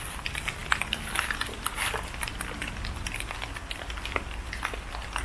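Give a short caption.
Footsteps on brick rubble and debris: irregular crunching and crackling clicks over a steady low rumble.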